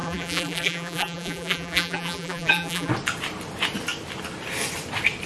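Close-up eating sounds of dumplings: wet chewing, lip smacks and small sharp clicks throughout, with a brief ringing clink about two and a half seconds in.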